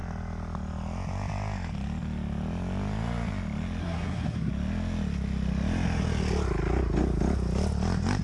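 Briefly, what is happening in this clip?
Dirt bike engine ridden on a dirt trail, heard up close from the rider's helmet, revving up and down over and over as the throttle is worked, with sharp clatters mixed in.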